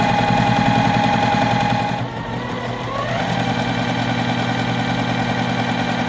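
Juki sewing machine running steadily while stitching a folded cotton fabric strap, the needle going at an even, fast rhythm. About two seconds in it slows, then speeds back up with a rising motor whine and runs on steadily.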